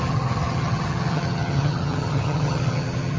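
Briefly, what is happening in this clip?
Yanmar Arashio DE31F's inboard diesel engine running steadily under way, a low drone with water rushing past the hull.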